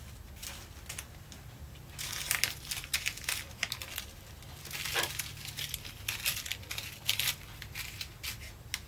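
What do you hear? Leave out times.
Plastic crinkling and rustling as small zip bags of diamond-painting drills and a piece of clear plastic film are handled.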